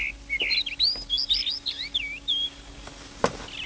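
Small birds chirping: a quick run of short, high chirps through the first two and a half seconds, then a single footstep near the end.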